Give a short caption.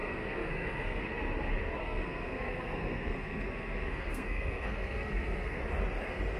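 E5 series Shinkansen pulling out past the platform, a steady rumble and rush of wheels on rail that grows a little louder. A faint whine rises slowly in pitch in the later part as the train gathers speed.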